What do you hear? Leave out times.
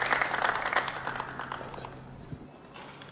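A small group applauding.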